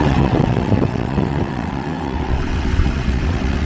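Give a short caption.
Small 50cc scooter engine running while riding, with heavy wind noise on the microphone and the engine pitch rising and falling.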